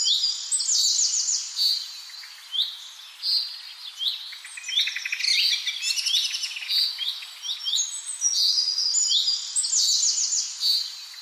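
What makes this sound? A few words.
birdsong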